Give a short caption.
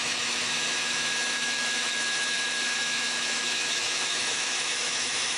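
A RotoZip-style rotary cutting tool running at high speed as the spindle of a CNC router, cutting a board with a steady whine.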